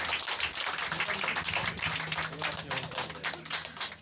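Small audience clapping, the separate claps distinct, with a low steady hum under the middle of it.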